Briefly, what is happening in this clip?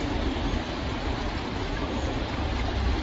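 Shallow creek flowing: a steady rush of running water, with a low rumble underneath.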